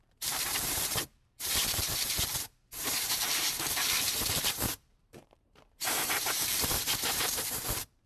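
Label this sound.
air blow gun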